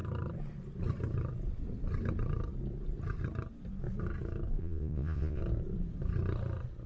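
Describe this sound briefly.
African lions growling over a zebra kill as the pride feeds, repeated low growls rising and falling in pitch, mixed with the tearing and chewing of the carcass.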